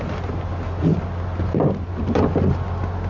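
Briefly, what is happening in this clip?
Handling noises as a deflated vinyl inflatable pontoon and its parts are unfolded and laid on a plastic kayak: about nine scattered knocks and clicks with rustling between them.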